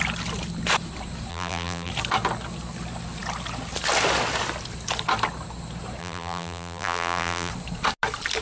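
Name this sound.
water splashing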